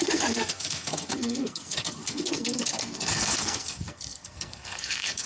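Domestic pigeons cooing, several low coos in the first three seconds, over a quick patter of clicks as they peck grain from the feeding troughs.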